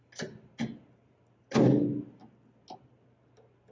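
Hand riv nut tool clicking and knocking against the aluminium skin of a vertical stabilizer while a riv nut is set: two sharp clicks, then a louder knock with a short metallic ring near the middle, and a few softer ticks.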